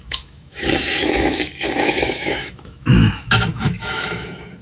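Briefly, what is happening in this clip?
Close-up eating sounds of beef tripe and intestine soup: chewing.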